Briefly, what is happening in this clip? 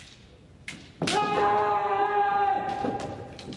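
Bamboo shinai clacking against each other a few times.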